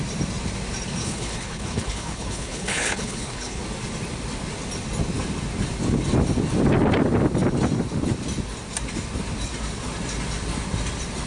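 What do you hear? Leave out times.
CSX mixed freight train's cars rolling through a grade crossing, heard from inside a stopped car.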